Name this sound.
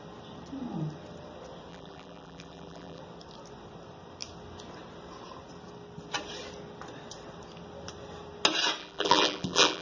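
ladle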